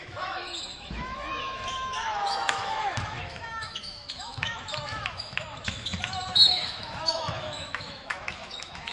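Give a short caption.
A basketball being dribbled and bounced on a hardwood gym floor during play, with players' and spectators' voices and shouts filling the large gymnasium.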